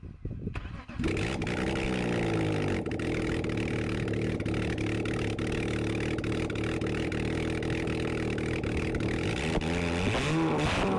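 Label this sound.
car engine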